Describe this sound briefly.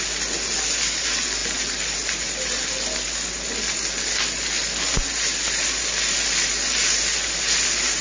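Spatula stirring a chicken and grated-potato filling in a non-stick frying pan, with a steady sizzle of frying throughout. A few sharp knocks of the spatula against the pan stand out.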